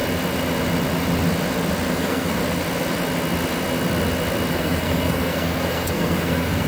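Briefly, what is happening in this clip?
Frigidaire window heat pump running.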